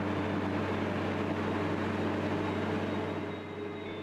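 Large Hitachi hydraulic excavator on a dredging barge running steadily under load as it digs the riverbed: a constant low diesel hum under a broad mechanical din.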